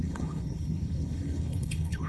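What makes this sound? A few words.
animal calls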